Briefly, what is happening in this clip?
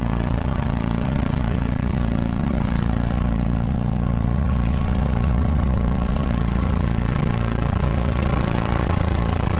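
Medical helicopter's rotor and turbine running steadily as it comes in to land.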